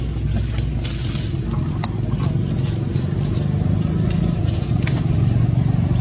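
A motor vehicle's engine running steadily and slowly growing louder, with a few sharp clicks over it.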